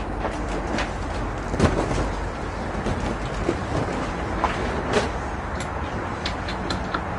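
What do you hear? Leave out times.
Scattered metallic clicks and taps of chuck keys turning the jaw screws of a four-jaw lathe chuck, as opposing jaws are backed off and snugged to centre the work, over a steady low hum.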